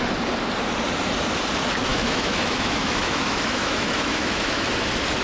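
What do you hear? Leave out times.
Water rushing steadily down a small rocky cascade into a pool.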